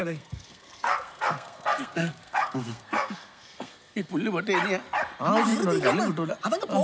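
Men's voices mixed with a dog barking: short separate calls in the first half, then a denser run of sound from about halfway.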